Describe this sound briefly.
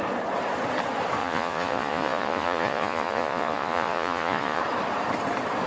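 Ground-level miniature railway train, hauled by a small steam locomotive, running along the rails as heard from the passenger car behind it. The wheels on the track make a steady, even running noise.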